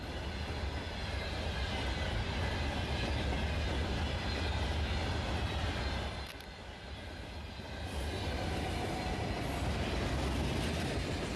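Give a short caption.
Freight train hauled by a twin-section diesel locomotive approaching and passing.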